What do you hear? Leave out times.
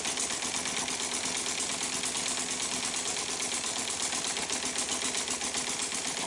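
Stuart Sandhurst model gas engine running steadily: a fast, even string of sharp firing pops.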